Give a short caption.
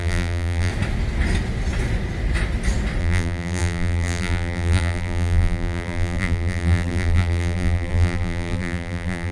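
Container wagons of a freight train rolling past: a steady low rumble of steel wheels on rail, with frequent sharp clicks over the rail joints and a steady high-pitched ring.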